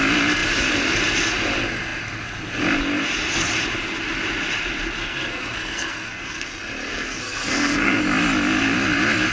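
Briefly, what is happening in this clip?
KTM motocross bike's engine, recorded on the rider's helmet, revving up and down as it is ridden round a dirt track.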